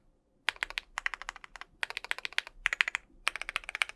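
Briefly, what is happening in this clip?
Typing on a KBDFans KBD67 V3 keyboard with lubed, filmed C³ Fierce Girls linear switches in a polycarbonate plate, tape-modded, under ePBT Sushi keycaps.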